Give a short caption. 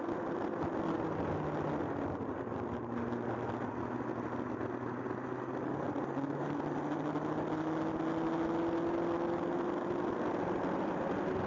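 Modified McCulloch MC49 single-cylinder two-stroke kart engine running hard at racing speed.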